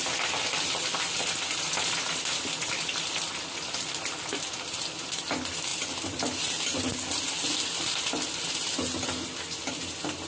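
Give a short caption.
Chopped garlic, green chillies and onion sizzling in hot oil in an iron kadhai, with a steady frying hiss and many small clicks and scrapes as the spatula stirs them.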